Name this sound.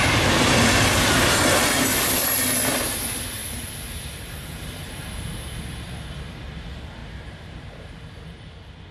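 passenger train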